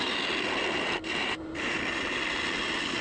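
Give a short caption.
Wood lathe running while a turning tool cuts into a lopsided blank of glued walnut pieces and blue epoxy: a steady hum under the noise of the cut. The sound cuts out briefly again and again.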